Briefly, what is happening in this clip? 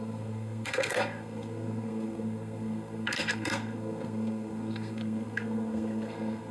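Jack plugs being pushed into a volume pedal's sockets and the pedal being handled.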